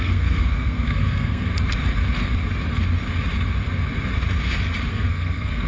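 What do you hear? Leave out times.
Strong wind buffeting the microphone near a tornado: a loud, steady low rumble with gusty rushing over it.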